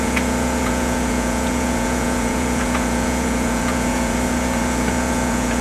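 A steady electrical hum made of several fixed tones over a faint hiss, with a few faint ticks.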